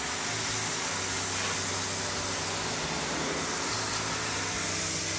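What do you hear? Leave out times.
Pressure washer jet spraying water onto a whole fish and a wet wooden board, blasting off scales and slime: a steady hiss of spray over a low hum.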